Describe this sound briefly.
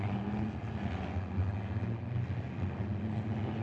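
A pack of racing trucks' diesel engines running hard on a wet track. Their pitch repeatedly climbs and drops back with each gear change, over a steady hiss of tyre spray.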